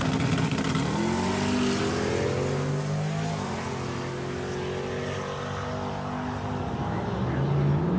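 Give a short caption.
Twin-turbo 5.3-litre LS V8 in a drag-race Mitsubishi 3000GT, held at a steady high rev on the transmission brake at the starting line with a few rising revs.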